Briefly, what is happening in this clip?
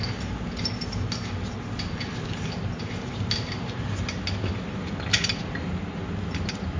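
Light metallic clinks and clicks of main bearing caps and bearing shells being handled and set onto the crankshaft of a Ford 289 V8 block.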